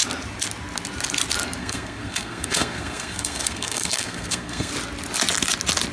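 Clear plastic sleeves on stacked prints crinkling and rustling as they are handled, in irregular sharp crackles.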